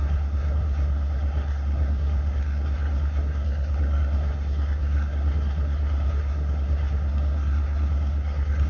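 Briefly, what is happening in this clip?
1974 GMC two-ton grain truck's engine running steadily at idle, a constant low hum, while it powers the hoist that raises and lowers the grain box.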